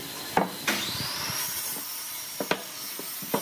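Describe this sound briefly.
Cut pine pieces knocking and rubbing as they are pulled apart and set down on a wooden workbench, with a few sharp knocks.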